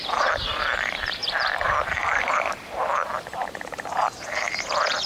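A breeding chorus of many frogs calling at once, overlapping pulsed croaks, each frog with a different voice. The callers are taken by the observers for common frogs.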